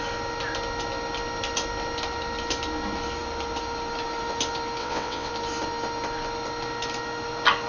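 Scattered light clicks and taps, irregularly spaced, over a steady electrical hum on a phone line.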